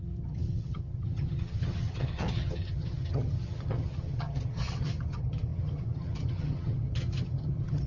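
Steady low rumble inside an enclosed aerial gondola cabin riding its cable, with scattered light clicks and rattles from the cabin.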